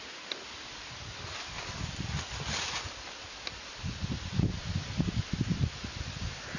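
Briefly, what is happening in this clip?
Steady outdoor background hiss.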